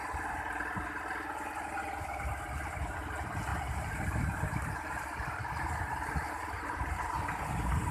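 A vehicle engine running steadily, under an uneven low rumble that swells and fades.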